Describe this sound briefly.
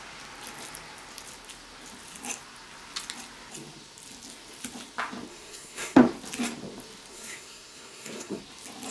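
A metal fork mashing hard-boiled eggs in a ceramic bowl: irregular soft squishes and scrapes.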